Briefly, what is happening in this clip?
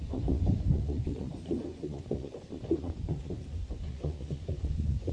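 Horse hooves clopping on a wooden bridge deck as a horse-drawn carriage crosses.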